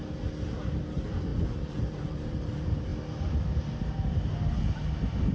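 Speedboat running fast on open sea: a steady engine drone under heavy wind buffeting on the microphone and the rush of water along the hull.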